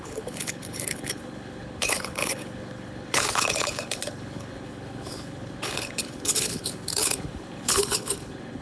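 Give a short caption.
Caterpillar work boot stomping glass jars and bottles inside a plastic bag on asphalt: sharp crunches and clinks of breaking glass.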